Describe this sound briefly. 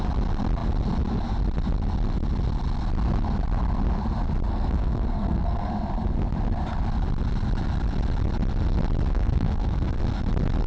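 Downhill skateboard running fast on asphalt: a loud, steady rush of wind over the microphone mixed with the rumble of the wheels on the road.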